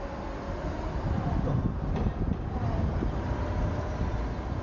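Car driving slowly along a town street, heard from a microphone on its roof: a steady low rumble of road and engine noise with wind on the microphone, swelling a little partway through.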